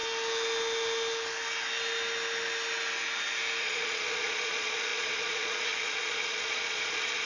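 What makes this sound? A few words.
rotary tool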